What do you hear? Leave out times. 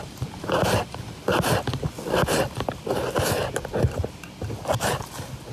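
Kitchen knife cutting raw carrots on a plastic cutting board: a run of crisp, uneven cuts and taps of the blade on the board.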